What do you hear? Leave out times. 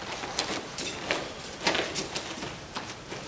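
Bare feet slapping and shuffling on a foam gym mat, with cloth rustling, in an irregular series of short soft impacts as the attacker gets up from a roll and steps back in.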